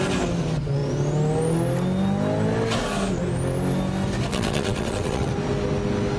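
Mitsubishi Lancer Evolution IX's tuned turbocharged four-cylinder engine, heard from inside the cabin, accelerating hard through the gears. The engine note climbs, drops sharply at two quick gear changes about a half and three seconds in, then levels off at high speed.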